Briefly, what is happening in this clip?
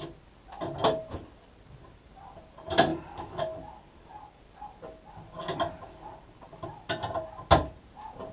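Irregular clicks and metallic knocks, some briefly ringing, from hands working at the chrome drain trap and pipe fittings under an old wall-mounted washbasin to loosen them for removal.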